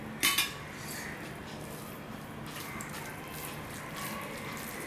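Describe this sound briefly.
Stainless steel tableware clinking.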